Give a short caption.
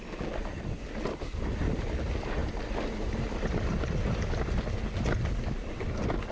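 Forbidden Druid full-suspension mountain bike riding fast down a muddy dirt trail: steady wind on the camera microphone with tyres on dirt, and irregular knocks and rattles from the bike over bumps.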